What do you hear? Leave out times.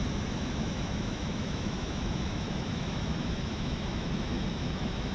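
Floodwater in a swollen rainforest stream rushing over a small waterfall.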